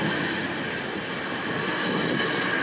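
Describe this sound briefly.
VIA Rail P42DC-hauled passenger train passing. The locomotive's diesel engine is heard first, with regular wheel clicks.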